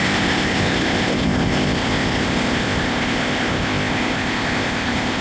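Steady rushing noise of ocean surf on the beach, even and unbroken.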